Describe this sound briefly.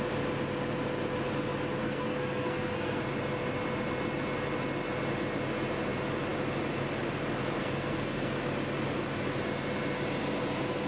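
Helicopter in flight heard from inside the cabin: the steady drone of the rotor and engine, with a constant whine over it that holds the same pitch throughout.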